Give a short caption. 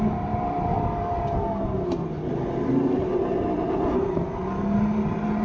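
Electric go-kart's motor whining, its pitch rising and falling as the kart speeds up and slows through the turns. Heard from on board, over a dense low rumble of tyres and wind.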